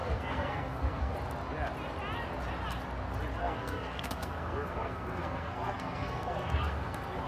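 Indistinct background voices and chatter of people around an outdoor game, over a low rumble, with a couple of faint short knocks.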